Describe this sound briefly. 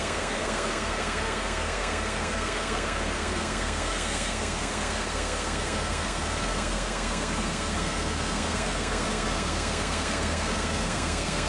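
Aqua Track high-pressure water rail-cleaning vehicle at work: a steady loud rushing hiss of water jets blasting the railheads at about 20,000 psi, over the deep running of its engines and pressure-pump units, with a faint thin steady whine.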